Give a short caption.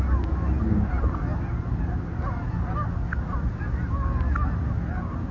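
A flock of geese honking, many short calls overlapping throughout, over a steady low rumble.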